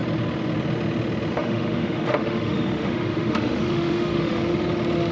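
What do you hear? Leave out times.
JCB tracked excavator's diesel engine running steadily with a constant whine while its hydraulic log grab lifts and swings a large coast redwood log. Scattered sharp knocks and cracks of wood come as the log is handled.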